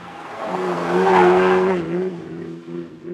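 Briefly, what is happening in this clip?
Rally cars passing at speed, three in turn, each engine revving hard with its pitch climbing, dropping at gear changes and climbing again.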